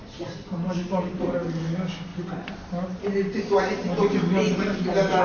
Brussels, Rue de Rome, at the library